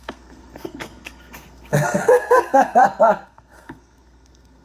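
Crunchy chewing of a crisp snack, then about two seconds in a person's voice gives a quick run of about six short, high vocal sounds, each rising and falling in pitch, lasting about a second and a half.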